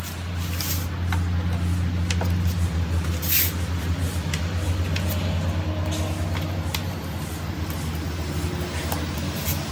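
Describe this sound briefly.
Clicks and knocks of equipment being handled on a wooden table: a loudspeaker set down and alligator clips clipped onto a battery's terminals.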